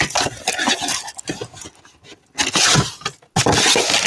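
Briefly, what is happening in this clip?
Plastic shrink-wrap being torn and crinkled off a cardboard Topps Chrome card box as its flaps are pulled open.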